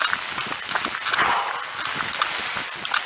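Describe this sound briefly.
A runner's footfalls, heard as faint, uneven clicks and taps.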